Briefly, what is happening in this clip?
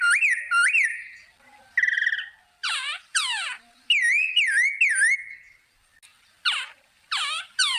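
Leaf whistle imitating birdsong: a leaf held between the lips blown into a string of loud, high whistled phrases of fast trills, swooping up-and-down glides and quick repeated chirps, with short pauses between phrases.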